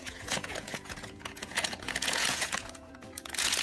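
Cardboard blind box being handled and opened, with quick clicks and scrapes of card, then a foil bag crinkling loudly near the end as it comes out of the box.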